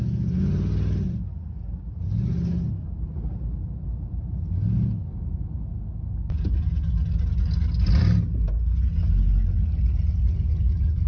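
1970 Dodge Charger's engine heard from inside the car, rising and falling in pitch in several pulls as it accelerates and shifts. About eight seconds in there is a brief louder surge, and after that it settles into a steady low rumble at slow speed.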